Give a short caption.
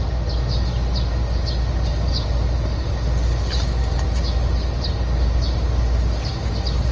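Outdoor ambience.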